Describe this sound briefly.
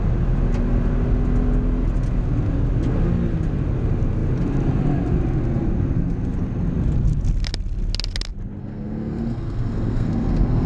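Porsche 996's flat-six engine at full track pace, heard from inside the cabin.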